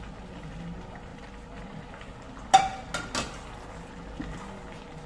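Chop suey vegetables and chicken simmering in a pot with a faint steady bubbling. About two and a half seconds in, three sharp clinks as the plate and spatula knock against the pot and counter; the first is the loudest and rings briefly.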